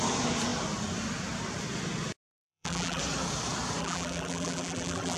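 Steady rushing background noise with no distinct animal calls, cut off completely for about half a second around two seconds in.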